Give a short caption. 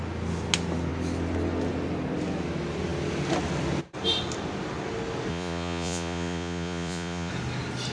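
Steady low hum of background noise, with a few faint short scrapes as a utility knife cuts into a laptop charger cable.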